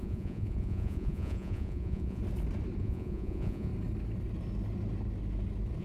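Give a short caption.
Steady low rumble inside the cabin of a Boeing 737-500, heard over the wing as the airliner rolls along the runway after touchdown with its ground spoilers up. The rumble is a blend of engine noise and the wheels on the pavement.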